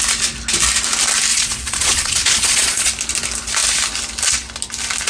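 Small plastic bags of diamond painting drills crinkling and rustling as they are handled and laid out on the canvas, with a sharper crackle about four and a half seconds in.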